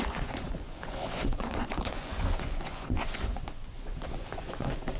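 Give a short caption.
Old leather linesman work boots being trampled and crushed under cowboy boots on a wooden floor: the leather crumpling and rustling, with repeated sharp heel knocks on the boards throughout.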